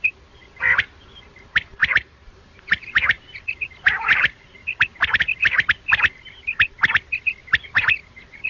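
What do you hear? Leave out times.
Common quail calling over and over in quick clusters of short, sharp notes.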